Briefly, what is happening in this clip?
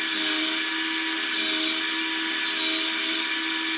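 Router in a router table running steadily with a high-pitched whine.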